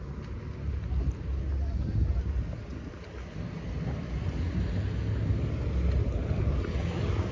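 Wind buffeting the phone's microphone: a low, uneven rumble that swells and eases.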